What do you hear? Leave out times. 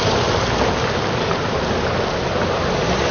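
Steady outdoor street background noise: a continuous hiss with a low rumble, like distant traffic.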